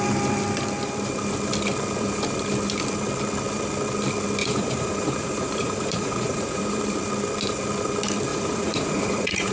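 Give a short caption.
A LEGO Great Ball Contraption roller-coaster module running, its motor and gears whirring steadily.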